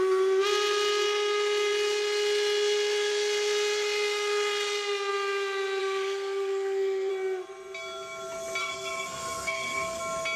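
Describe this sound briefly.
Steam locomotive whistle blowing one long, steady note.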